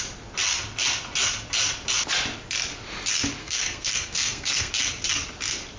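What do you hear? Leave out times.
Ratchet wrench worked back and forth in short strokes.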